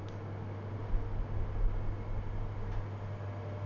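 Steady low electrical hum with a low rumble of background noise, stronger in the first three seconds; the tablet makes no sound of its own as it powers on.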